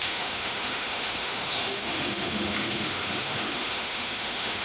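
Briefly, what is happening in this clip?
Masala vadai (chana dal fritters) deep-frying in hot oil in a pan, a steady sizzling hiss.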